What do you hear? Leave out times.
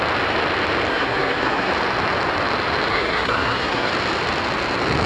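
RS-25 liquid-hydrogen/liquid-oxygen rocket engine firing on a test stand: a loud, steady roar.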